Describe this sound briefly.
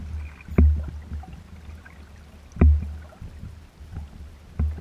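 Small waves lapping and slapping against the hull of a kayak sailing slowly in light wind, in irregular slaps and low thuds.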